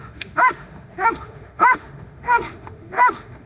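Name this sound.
dog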